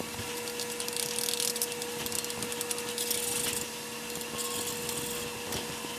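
A metal fork stirring butter into hot water in a small stainless steel bowl, giving faint scrapes and light ticks over a steady hum and hiss.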